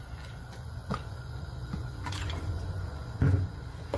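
Cooking oil being poured from a plastic bottle into an aluminium pan: a quiet low pouring sound with a few light clicks. A single sharp knock comes near the end.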